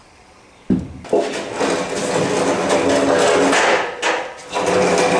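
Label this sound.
wooden beam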